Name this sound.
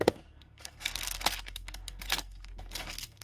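plastic packaging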